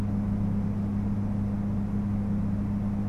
Getty Center Dr, Los Angeles, CA, USA - Ambient
Ambient capture of Getty Parking lot, level 6. HVAC drones and light car noise.
Recorded with DPA 4060 in boundary layer AB configuration into Nagra Seven.